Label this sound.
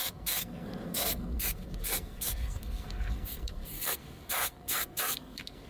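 spray paint can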